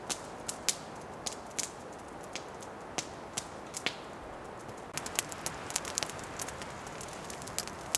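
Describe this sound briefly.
Open wood campfire crackling, with sharp irregular pops over a steady low rush of the flames.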